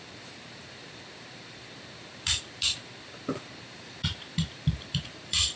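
Short, sharp clicks and light knocks, about eight at uneven spacing in the second half, from craft tools and paint bottles handled on a worktable while a brayer is worked over a gel printing plate.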